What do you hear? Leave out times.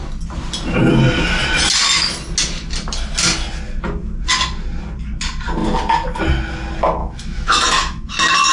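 Metal hand tools and parts clinking, knocking and rattling as they are gathered up and put away, an irregular run of short clinks and knocks.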